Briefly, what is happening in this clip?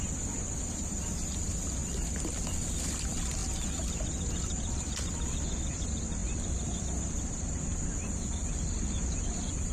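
Steady high-pitched drone of insects, unchanging throughout, over a low rumble.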